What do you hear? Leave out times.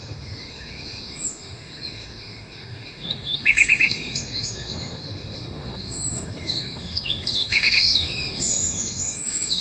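Several songbirds singing together, with rapid trills and short chirps overlapping throughout.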